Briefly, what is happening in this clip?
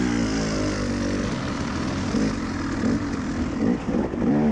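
Dirt bike engine revving up and down as it is ridden.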